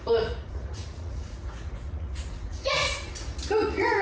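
Three short, high-pitched vocal sounds: one about a third of a second in, one about three seconds in, and one just before the end, over a steady low hum.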